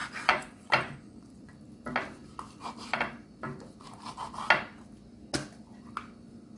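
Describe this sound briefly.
Kitchen knife scoring the scaled skin of whole red snapper in a dish.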